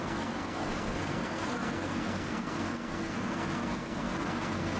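A steady low mechanical hum, like the rumble of vehicle traffic, continuing without a break.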